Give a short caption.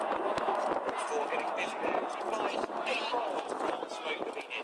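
Red Arrows BAE Hawk T1 jets passing overhead.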